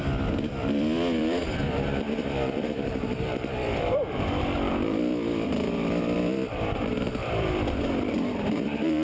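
Yamaha YZ250 two-stroke dirt bike engine being ridden hard, its pitch climbing and dropping every second or two as the throttle is worked and gears change.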